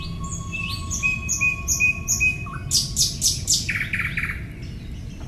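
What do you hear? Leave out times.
Birds chirping.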